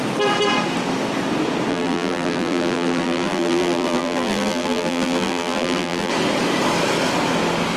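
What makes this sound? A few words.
vehicle horn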